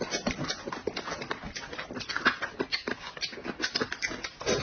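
Eating noises: wet chewing and lip smacking as noodles and corn on the cob are eaten, in quick irregular clicks.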